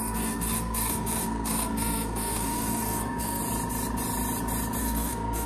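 Airbrush spraying hair pigment as a light shading coat, its air hiss pulsing on and off in quick short spurts over a steady faint hum.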